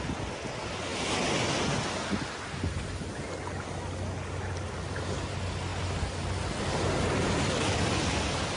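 Small surf breaking and washing up the sand, swelling twice, about one and a half seconds in and again near the end, with wind rumbling on the microphone.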